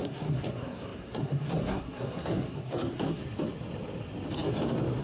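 Turkish Angora kitten licking its lips, a run of short, irregular wet clicks and smacks.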